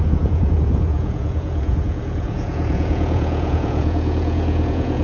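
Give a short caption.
Tractor engine idling steadily with a deep, even hum.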